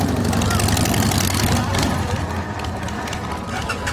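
Two V-twin motorcycles, a Suzuki Intruder and a Harley-Davidson Sportster, running loud at a drag-strip start line, the sound easing slightly after about two seconds.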